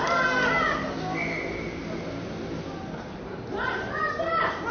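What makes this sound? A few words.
whistle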